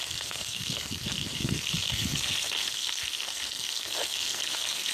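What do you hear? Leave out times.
Whole fish frying in hot oil in a steel wok.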